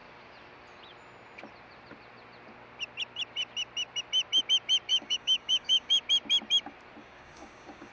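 Osprey calling: a rapid series of about twenty short whistled chirps, about five a second, starting about two and a half seconds in and growing louder over some four seconds.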